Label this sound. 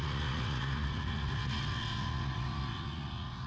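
car engine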